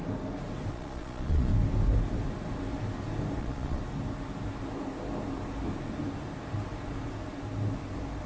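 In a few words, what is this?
thunder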